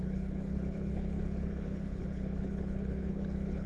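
Motorcycle engine running steadily at a light cruise, a constant low hum with no revving, heard from a camera mounted on the bike.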